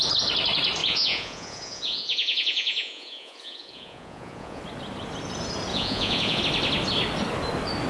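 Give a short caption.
A bird sings short, high trilled phrases again and again over the steady rush of a waterfall.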